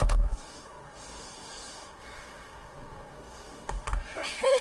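A sharp bump on the webcam microphone, then a person breathing out heavily close to the microphone for over a second. A brief bit of voice comes near the end.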